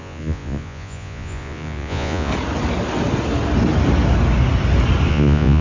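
Street noise: a steady rumble of traffic mixed with wind on the microphone, turning louder and fuller suddenly about one and a half seconds in.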